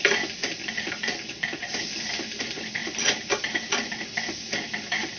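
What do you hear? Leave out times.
Two small live-steam model engines, a hypocycloidal engine and a beam engine, running together on steam: a fast, light ticking clatter from the mechanisms and exhaust over a steady hiss of steam.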